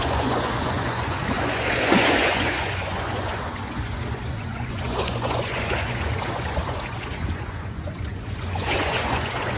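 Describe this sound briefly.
Small lake waves washing in over a gravel and rock shoreline.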